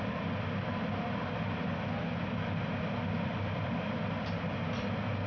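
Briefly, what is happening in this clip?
A steady machine-like rumble.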